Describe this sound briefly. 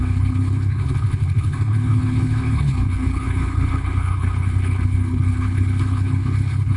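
Yamaha motorcycle's engine running steadily as the bike is ridden, heard from a camera mounted on the bike.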